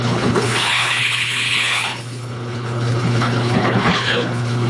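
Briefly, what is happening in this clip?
CNC milling machine running on an aluminium part with flood coolant: a steady machine hum.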